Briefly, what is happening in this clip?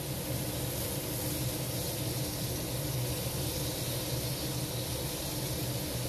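Crab pieces sizzling as they fry in a nonstick wok, over a steady low hum.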